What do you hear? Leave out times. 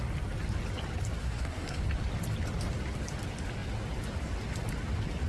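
Soft rain falling on a rooftop: a steady patter with many separate drops ticking, over a constant low rumble.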